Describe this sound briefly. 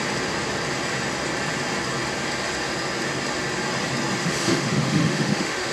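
Steady hissing noise of a running appliance.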